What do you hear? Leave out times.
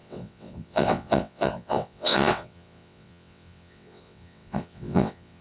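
Glass beer bottle clicking and rubbing as it is rolled by hand against a hot-wire cutter's resistance wire.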